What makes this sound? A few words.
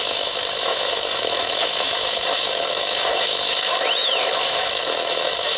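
shortwave radio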